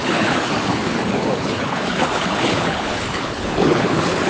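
Sea waves washing over shoreline rocks: a steady hiss of surf that swells briefly near the end.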